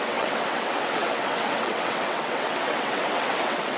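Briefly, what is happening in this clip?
River rapids: whitewater rushing steadily and loudly, an even, unbroken churn of water.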